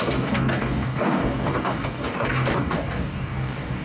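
Scattered light metal clicks and scrapes of a nut being turned onto a 3/8-inch coarse-thread bolt at the base of a roll bar, over a low steady hum.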